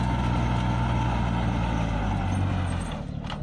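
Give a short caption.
Kubota A211N compact tractor's diesel engine working steadily under load while pulling a disc plough.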